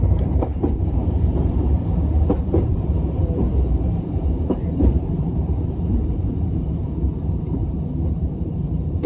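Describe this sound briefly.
Hiroshima Electric Railway 1900-series tram (a former Kyoto city streetcar) running along the line: a steady rumble of motors and wheels, with scattered clicks from the rail joints.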